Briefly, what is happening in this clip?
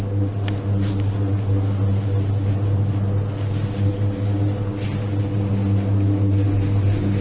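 Gondola lift cabin riding down its cable.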